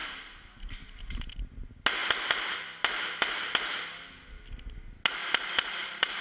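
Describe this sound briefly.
Glock 34 Gen 4 9mm pistol firing four rapid strings of shots with short pauses between them. Each shot echoes in an indoor range.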